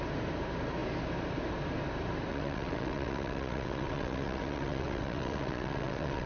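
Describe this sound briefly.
Steady cab noise of a Fiat Ducato-based motorhome standing at idle: the diesel engine runs with an even low hum and a few faint steady higher tones.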